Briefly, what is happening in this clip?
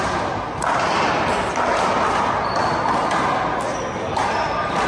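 Handball rally.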